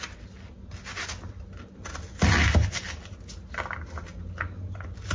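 Ceramic kitchen knife cutting an onion into small pieces on a plastic cutting board: quiet slicing with soft knocks of the blade on the board, a louder knock about halfway through, then a run of quick small cuts.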